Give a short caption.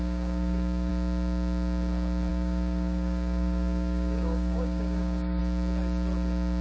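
Steady electrical mains hum, a low buzz with a ladder of overtones that does not change, covering the audio feed; a voice is only faintly there beneath it.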